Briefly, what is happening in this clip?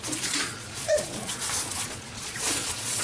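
Cavalier King Charles spaniel puppies playing: scuffling in sand and knocking plastic toys about.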